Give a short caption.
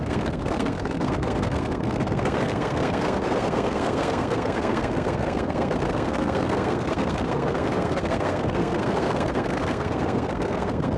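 Steady rush of wind on the microphone over the running of a bass boat's outboard motor as the boat travels at speed.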